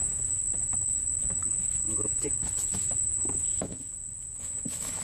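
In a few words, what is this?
insect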